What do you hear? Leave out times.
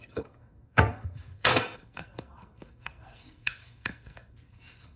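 A mallet hammering on an antique wooden chair frame to knock its old joints apart.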